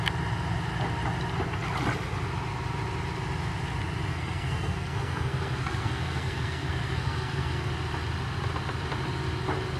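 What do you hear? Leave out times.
Steady low engine-like rumble with a few light splashes and ticks of water as someone wades through a muddy ditch.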